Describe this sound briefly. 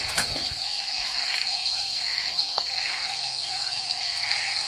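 Night chorus of insects and frogs: a steady high-pitched insect trill over a pulsing frog chorus.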